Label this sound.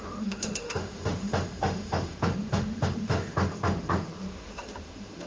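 nuts and bolts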